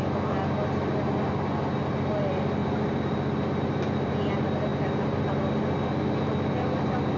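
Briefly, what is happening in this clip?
Interior of a New Flyer XN60 articulated natural-gas bus cruising at road speed: a steady engine and drivetrain drone under tyre and road noise.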